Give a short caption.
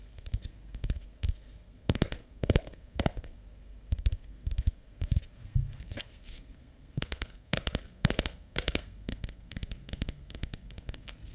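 Fingernails, long acrylic and natural, tapping on a passport's cover and pages.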